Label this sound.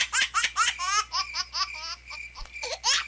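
laughter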